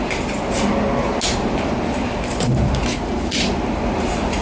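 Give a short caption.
Oracle cards being handled: drawn from the deck and laid on a velvet cloth, with a few short, sharp snaps and soft low thumps.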